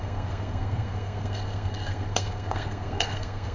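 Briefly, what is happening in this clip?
Metal spoon scraping and clinking against a ceramic dish while scooping crispy fried garlic onto a plate of chicken wings. There are a few sharp clinks.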